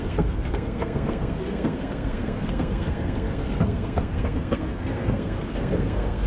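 15-inch gauge steam locomotive BVR No. 8 running at speed at the head of a heavy train, with a steady loud rumble and a rapid, irregular clatter of wheels on the track.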